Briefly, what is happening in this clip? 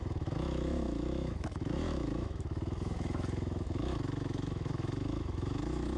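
Honda CRF450 dirt bike's single-cylinder four-stroke engine under race throttle, its revs rising and falling over and over as the rider opens and closes the throttle and shifts.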